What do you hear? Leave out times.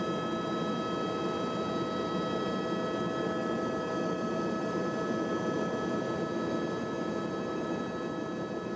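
Aircraft engine noise in flight.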